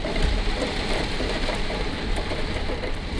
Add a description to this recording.
We experienced a stormy night during our (katrinem and I) stay on the now uninhabited island of Ursholmen. The strong wind hurls the raindrops against the window of the cabin.